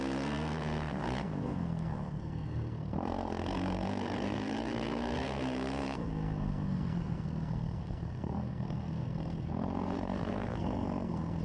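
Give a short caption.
Onboard sound of a Yamaha YZ400F dirt bike's 400 cc four-stroke single-cylinder engine being ridden hard on a grass track. The engine note repeatedly climbs under throttle and drops back as the rider shifts and backs off.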